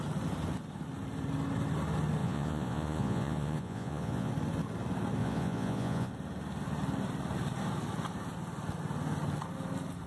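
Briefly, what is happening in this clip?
Walk-behind concrete power trowel with a small petrol engine running steadily as its rotating blades smooth fresh concrete, a continuous engine hum.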